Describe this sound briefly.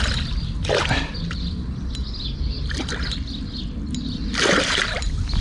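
A hooked pike splashing and thrashing at the water surface beside a landing net: a run of separate splashes.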